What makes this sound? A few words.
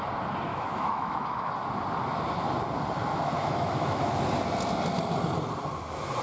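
diesel locomotive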